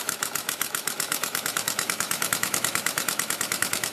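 Home-built 7/8-inch bore by 1 1/4-inch stroke four-stroke, air-cooled model engine running steadily, with rapid, even firing pops.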